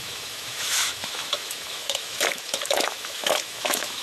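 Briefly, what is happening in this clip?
Wet squelching and slapping of hands kneading fried chicken pieces with yogurt and spice paste in a steel bowl, over a steady frying sizzle.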